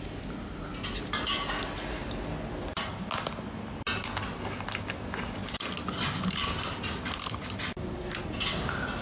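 Irregular metallic clicks and clinks of a hex wrench and small bolts as a saddle is fastened to the clamp of a dropper seat post.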